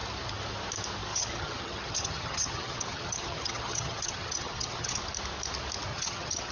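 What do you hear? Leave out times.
Ratchet handle of a small socket set clicking as it is worked in short strokes.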